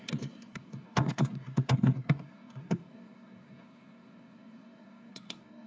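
Typing on a computer keyboard: a quick run of keystrokes for about three seconds, then two quick clicks about five seconds in.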